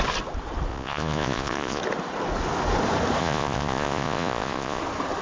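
Sea surf washing against the rocks with wind buffeting the microphone. In the first two seconds there is crackling rustle from hands rummaging in a plastic dry bag.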